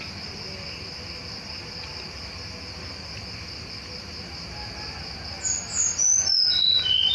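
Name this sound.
songbird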